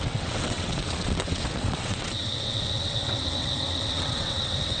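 Hot oil sizzling and crackling around a pig leg deep-frying. About two seconds in it cuts off suddenly to outdoor ambience: a steady high-pitched drone with wind rumbling on the microphone.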